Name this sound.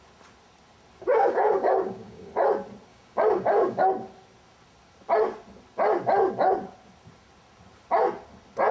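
dog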